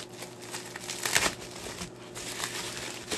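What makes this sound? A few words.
plastic bag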